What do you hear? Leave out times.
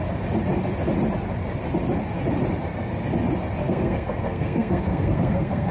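WAP7 electric locomotive sounding its multi-tone horn in two long blasts.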